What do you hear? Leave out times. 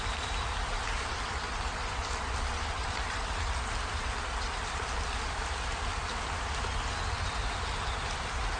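Steady rain falling: an even hiss with scattered faint drop ticks and a low rumble underneath.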